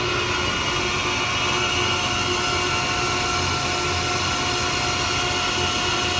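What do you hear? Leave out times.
Reid No. 2-C surface grinder running under power, its spindle motor and grinding wheel turning with a steady hum and a few held tones, not cutting.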